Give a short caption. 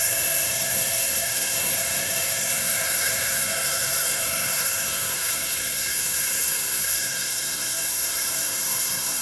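Small liquid-circulation pump running continuously, a steady motor hum made of several held tones over a hiss.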